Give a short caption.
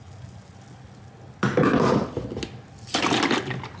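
Oat creamer poured into a cup of coffee.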